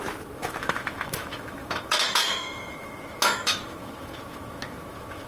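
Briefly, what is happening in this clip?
Scattered light clicks and handling noises.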